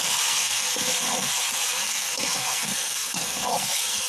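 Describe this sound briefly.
Mutton and potato pieces sizzling in oil in a metal kadai while a spatula stirs and scrapes them, with irregular sharp clicks of the spatula against the pan. The meat is being slow-fried uncovered, the kosha stage of a Bengali mutton curry.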